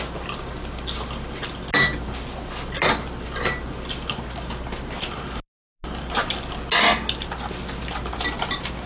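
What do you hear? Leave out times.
Chopsticks clinking and tapping against small dishes and the griddle during a meal.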